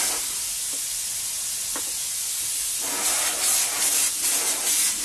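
Iwata airbrush spraying paint in short hissing bursts: one brief spray at the start, a pause, then quick repeated spurts about three a second from about three seconds in.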